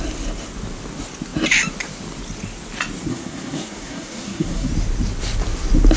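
A ginger-and-white cat meowing briefly, with a short high call about one and a half seconds in, over a low rumble and a few soft rustles.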